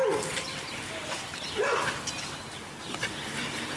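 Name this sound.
dog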